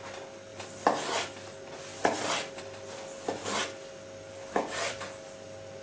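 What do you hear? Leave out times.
Kitchen knife dicing tomatoes on a wooden cutting board.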